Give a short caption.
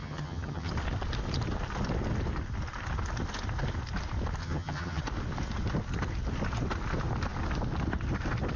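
Mountain bike riding down a rough trail: tyres rolling over gravel and the bike rattling and knocking over bumps, with wind rushing over the microphone.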